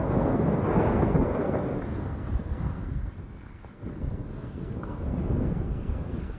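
Wind buffeting the microphone on a fast downhill ski run, with skis hissing over the snow. The rush eases about three seconds in, then picks up again.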